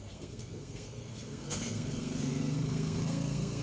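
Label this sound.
vehicle engine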